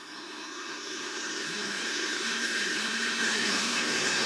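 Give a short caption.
Robot vacuum cleaner resuming cleaning.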